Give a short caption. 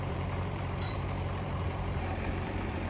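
Yanmar excavator's diesel engine running.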